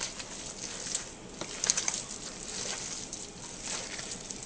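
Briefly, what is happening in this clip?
Hands squishing and kneading raw ground-beef meatloaf mix in a plastic container: faint, irregular wet squelches, with a sharper tap a couple of times.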